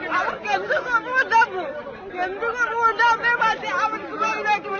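Speech: a woman talking in Malayalam into news microphones, with crowd chatter around her.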